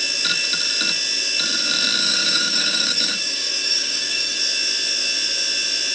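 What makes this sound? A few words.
hard drive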